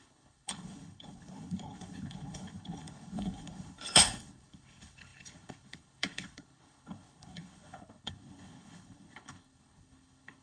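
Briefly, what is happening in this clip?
Hand tools and small metal parts being handled: ratchety clicks and rattles of a trigger clamp being worked.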